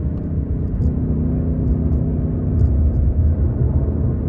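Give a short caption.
Ford Mustang GT 5.0 V8 exhaust on the move, recorded at the tailpipe.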